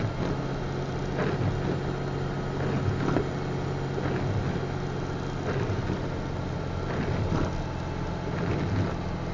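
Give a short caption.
Heavy truck's diesel engine held in third gear on a steep downhill under a full load, running at a steady pitch, heard from inside the cab.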